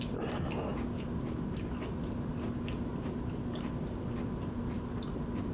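A person chewing a mouthful of raw tomatillo, faint mouth clicks, with one louder bite sound just under half a second in. A steady low hum runs underneath.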